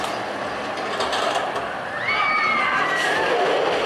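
Theme park background noise with a brief high-pitched squeal or cry, falling slightly in pitch, about two and a half seconds in.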